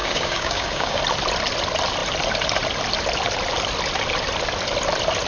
Trefaldighetsdalen, Sollefteå, Sverige - Trefaldighetsdalen
TREFALDIGHETSDALEN
Listen!
Follow the steep trail into the ravine
For each step the ravine embraces you
Breath new air!
Follow the red iron brook
Listen!
Birds, insects, fern leaves rustle
Step the footbridge, sit down on it near the well
Healing powers over centuries
Still now?
Listen!
They drank the water and washed their bodies here
Wells water´s totally clear, cool
flowing north joining iron brook water
Listen, and feel the water!
Breathe in! Breathe out!
Welcome to the well now! Sit down!
Put your hands in the water and wash yourself!
Then follow the brook down to the river